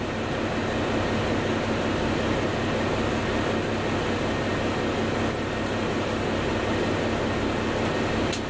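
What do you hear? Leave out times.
Cabin running sound of a 1998 Mitsubishi Fuso Aero Midi MK (KC-MK219J) diesel city bus under way: a steady engine hum with road noise.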